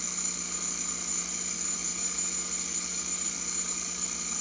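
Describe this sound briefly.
Hydro-Tek SC Series pressure washer running steadily: a low engine and pump hum under a strong high hiss.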